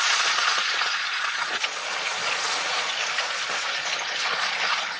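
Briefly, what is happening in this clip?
Kitchen cooking sounds in several short cuts: a steady hiss, changing abruptly between cuts, with occasional clinks.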